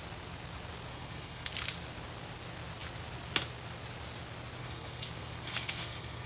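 Light clicks and taps as a plastic model car interior tub and a paintbrush are handled on paper, with the sharpest click about three seconds in. A steady low hum runs underneath.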